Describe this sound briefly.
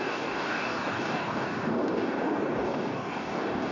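Boeing 737-800's twin CFM56 turbofan engines running with a loud, steady roar as the airliner moves along the runway.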